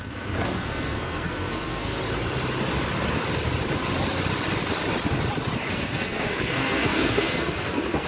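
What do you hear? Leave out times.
A bus driving along a road, heard from an open window: a steady mix of engine and tyre noise with wind on the microphone.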